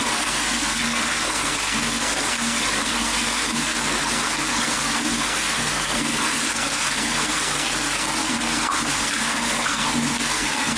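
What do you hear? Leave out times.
A stream of water pouring steadily into a koi tank, splashing on the surface.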